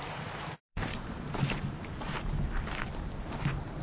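Running water of a shallow river, broken off by a brief dropout under a second in; after it, wind buffeting the microphone over footsteps on a dirt and gravel trail.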